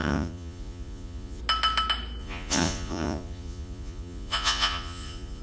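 Serving spoon knocking and scraping against a pan and bowl as food is scooped out: short clusters of sharp clinks and knocks, two of them ringing briefly, with one louder knock midway.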